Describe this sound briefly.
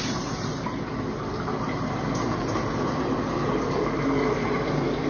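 Walk-in shower running.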